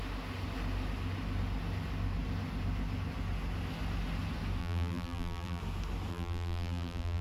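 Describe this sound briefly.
Sport-fishing boat's engine running steadily underway, a constant low drone, with the rush of churning water from the wake.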